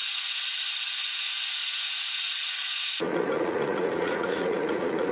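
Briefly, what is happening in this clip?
Circular slitting saw on a lathe spindle cutting a brass bar lengthwise to split it into two bushing halves, a steady grinding hiss.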